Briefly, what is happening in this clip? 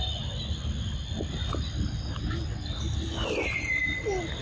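Forest ambience with a steady high insect drone and scattered light clicks.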